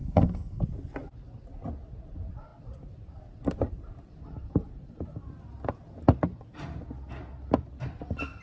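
Irregular light clicks and knocks of steel parts being handled as a toothed ratchet wheel is fitted by hand into the painted steel side plates of a ratchet tie-down strap buckle, with a brief ringing tone near the end.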